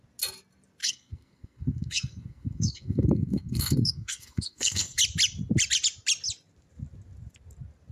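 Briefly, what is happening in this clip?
Sparrows chirping in short, scattered calls.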